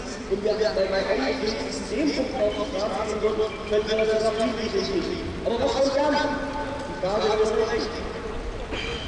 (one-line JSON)
{"title": "Marktplatz, Halle (Saale), Deutschland - echos of a Monday demonstration", "date": "2016-10-24 19:45:00", "description": "Sound of a right wing party gathering (Montagsdemo) on Marktplatz, Halle. Only a few people are there, and what they say is hardly to understand because of the great echos between the church and surrounding houses. Trams also disturb their speeches periodically. It's cold and it rains\n(Sony PCM D50, Primo EM172)", "latitude": "51.48", "longitude": "11.97", "altitude": "90", "timezone": "Europe/Berlin"}